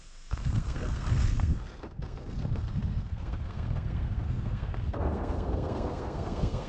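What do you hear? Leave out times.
Wind buffeting the microphone during a fast snowboard run, a heavy rushing rumble.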